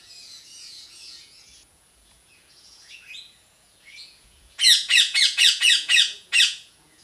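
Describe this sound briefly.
Green parakeet calling in loud bursts of rapid, harsh, repeated shrieks.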